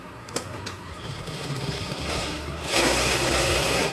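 Chimaco 363-211 chain-stitch industrial sewing machine stitching denim: a couple of sharp clicks near the start, then it picks up about one and a half seconds in and sews at full speed for about a second before stopping abruptly. A faint steady hum runs underneath.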